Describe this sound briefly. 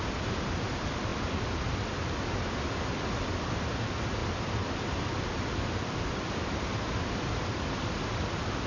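Rushing river water: a steady, unbroken rush of fast-flowing water.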